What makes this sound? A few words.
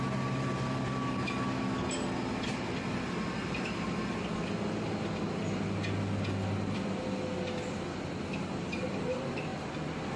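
bus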